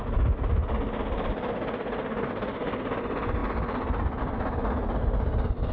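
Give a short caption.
GWR Castle class 4-6-0 steam locomotive running at speed with a full train of coaches, its exhaust and wheels on the rails filling the sound.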